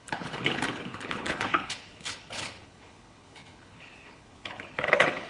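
Ingredients tipped from a packet and a small jar into the stainless steel mixing bowl of a kitchen machine: a run of light clicks, taps and rustles, then a quiet stretch. Near the end the plastic lid is set onto the bowl with a louder clatter.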